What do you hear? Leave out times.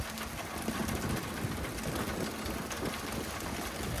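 A fishing boat's engine running steadily under a constant hiss of water spray hitting the sea surface, with a few short thumps on deck.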